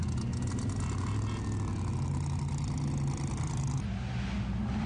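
Off-road vehicle engine running at a fairly steady speed, with a fast rattle over it; about four seconds in the rattle drops away abruptly and a steady engine note carries on.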